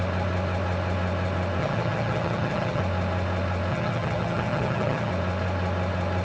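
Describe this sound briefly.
Truck's diesel engine idling steadily, a constant low hum with no change in speed.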